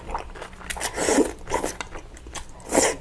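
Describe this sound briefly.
Close-miked eating: chewing and crunching of kimchi and spicy bibim noodles, with many small clicks and a few louder noisy bursts spread through.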